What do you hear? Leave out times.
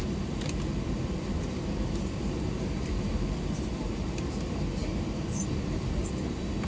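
Steady low rumble inside the cabin of an Airbus A320 as it taxis, its jet engines at idle.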